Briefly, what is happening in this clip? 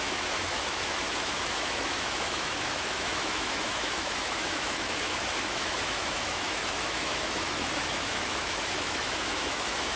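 Small waterfall pouring into a rock pool, with the stream running on below it: a steady, even rush of water.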